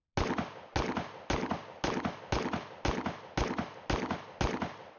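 A 9mm pistol fired rapidly in a string of about nine shots, roughly two a second, each with a short ringing echo. It is a continuous string fired to test whether a tightened support-hand grip holds through recoil.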